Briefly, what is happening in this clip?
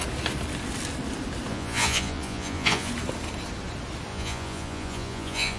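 Silicone mini spatula scraping and prying a stuck cake out of a small nonstick baking pan, with a few faint clicks and taps of the pan and spatula.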